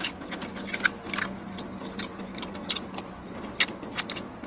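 Close-up eating sounds of someone chewing crispy fried chicken wings: irregular mouth clicks, smacks and crunches over a steady low hum.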